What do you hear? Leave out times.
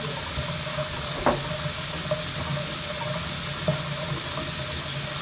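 Bathroom sink tap running hot water steadily into the basin.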